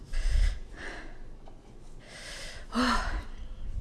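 A woman breathing hard through her mouth in several sharp, airy breaths and gasps, with a short voiced sigh about three seconds in: the burn of extremely spicy noodles.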